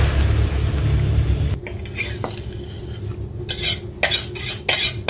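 A wok of chicken simmering in sweet soy sauce on the stove gives a steady low rumble for about two seconds. Then a run of quick scrapes, about two or three a second, as fried chillies and shallots are scraped out of a metal pan into a stone mortar.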